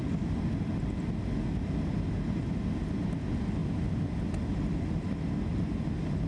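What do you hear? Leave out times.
Cabin noise inside a Boeing 757 airliner on approach: the engines and the rush of air over the fuselage make a steady, deep rumble, with a faint steady whine above it.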